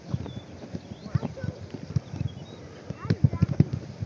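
Footballs being kicked and bouncing on grass: a series of dull thuds, scattered at first, then several in quick succession about three seconds in.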